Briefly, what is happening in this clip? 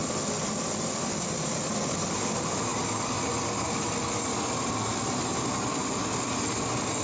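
A 1 million BTU heating torch, fed by propane and compressed shop air, burning full on with a loud, steady rush heavy in hiss. It is playing on a cast iron clutch bell housing to preheat it for brazing.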